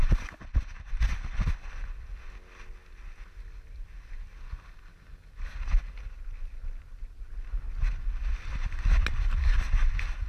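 Camera strapped to a running dog's back: a quick series of jolting thuds from its strides over a low wind rumble on the microphone. It goes quieter for a few seconds in the middle, and the thuds and rustling pick up again near the end.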